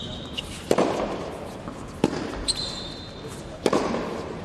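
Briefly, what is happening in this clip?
Tennis ball hit back and forth in a practice rally.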